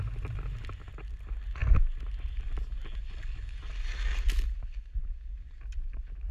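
Wind buffeting the microphone of a pole-mounted action camera, over the hiss and scrape of skis sliding on snow. A sharp knock about one and a half seconds in, a louder hiss of the skis around three and a half seconds in, and a few knocks near the end.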